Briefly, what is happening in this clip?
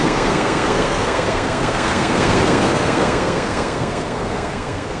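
Ocean surf breaking on a beach.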